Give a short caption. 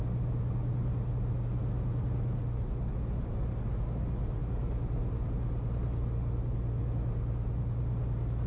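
Semi truck's diesel engine and tyre noise heard from inside the cab while cruising at a steady highway speed: an even, low drone with no change in pitch.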